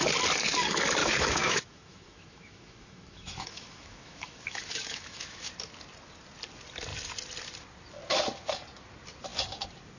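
Water pouring into a steel pot of dried tiny shrimp, cutting off suddenly just under two seconds in. Then quieter wet rustling and sloshing as hands rub the shrimp clean in the water, with a few louder splashes near the end.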